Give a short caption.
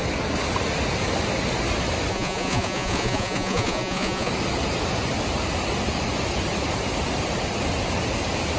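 Fast creek water rushing over rocky rapids, a steady unbroken rush.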